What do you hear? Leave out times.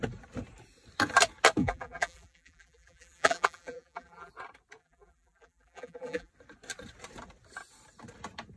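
Plastic clicks, knocks and rattles from handling an aftermarket 10-inch Android head-unit screen and its wiring connectors against the dash trim.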